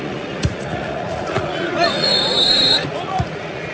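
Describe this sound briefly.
Football stadium crowd noise, a steady mass of voices with some chanting.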